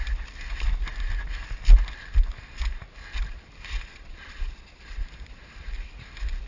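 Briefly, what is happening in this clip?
Footsteps through dry leaf litter and grass, with irregular low thumps and rumble from wind and movement on a body-worn action camera's microphone.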